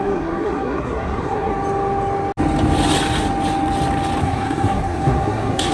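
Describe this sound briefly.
Workshop machinery running with a steady hum over mechanical noise.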